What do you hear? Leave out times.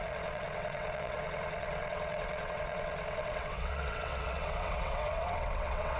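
Honda CBR1000RR Fireblade's inline-four engine, heard along with wind and tyre noise.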